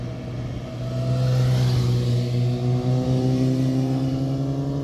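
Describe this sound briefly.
Motorcycle engines running through tight bends, several bikes one after another, each rising in pitch as it accelerates out of the corner.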